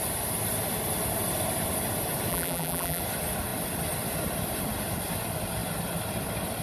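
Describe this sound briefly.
New Holland CR8.90 twin-rotor combine harvesting corn: a steady drone from its diesel engine and threshing machinery.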